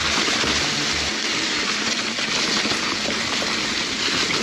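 Mountain bike rolling fast over a trail covered in dry fallen leaves: a steady crackling rush of the tyres through the leaves, with many small clicks and rattles from the bike.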